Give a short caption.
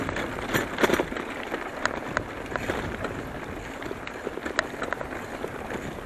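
Mountain bike ridden over a rough dirt-and-gravel track: tyres crunching and the bike rattling and clicking over bumps, with a low wind rumble on the handlebar microphone.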